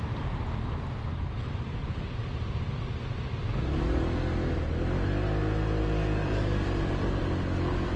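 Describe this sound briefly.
Honda PCX 125 scooter's single-cylinder engine pulling the bike up to speed, under steady wind and road noise.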